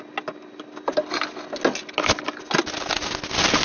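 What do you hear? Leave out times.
Food-prep handling sounds: scattered sharp taps and knocks of a knife, a glass jar and utensils on a plastic cutting board.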